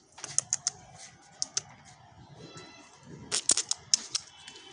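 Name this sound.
clicks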